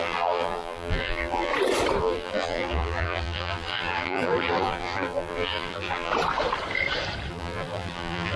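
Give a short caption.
Paddle strokes pulling a solo pack canoe through lake water.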